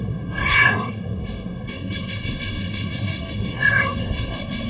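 Stray cat meowing twice, each meow falling in pitch: a longer one about half a second in and a shorter one near four seconds in.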